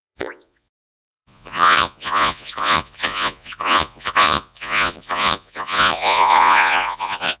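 Chewing and crunching sounds of a mushroom being bitten and eaten, mixed with groaning, starting about a second in after a near-silent moment.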